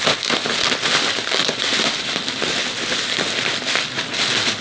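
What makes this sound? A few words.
bubble wrap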